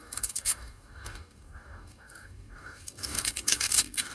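Small knife cutting and scraping the skin off a raw saffron yam held in the hand, in short strokes that are busiest about three seconds in. A bird calls in short repeated notes in the background.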